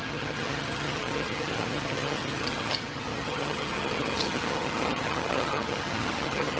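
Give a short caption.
Cat 336F demolition excavator's Cat C9.3 diesel engine running steadily close by, with a steady humming tone over the engine's rumble.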